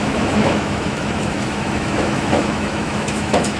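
Heavy truck's diesel engine running steadily with a constant low hum, and a few sharp knocks near the end.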